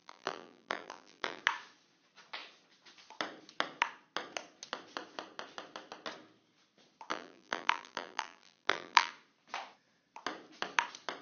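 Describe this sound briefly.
Table tennis paddle striking a ping pong ball over and over.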